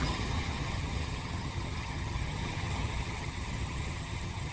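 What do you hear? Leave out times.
Wind buffeting the microphone in an irregular low rumble, over the wash of fast inlet water surging against the jetty rocks.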